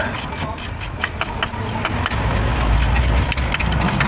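A quick, uneven run of sharp metallic clicks from a wrench being worked on a fitting at the steering rack underneath the car, over a low rumble in the background that swells about halfway through.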